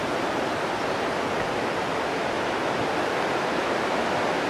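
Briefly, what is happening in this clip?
Steady rush of the fast-flowing Mamquam River, an even wash of water noise.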